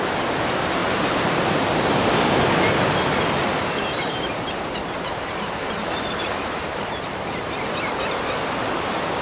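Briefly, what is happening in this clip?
Sea waves surging and washing ashore.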